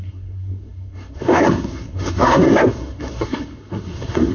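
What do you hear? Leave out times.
Backpack zipper being pulled open in several long strokes.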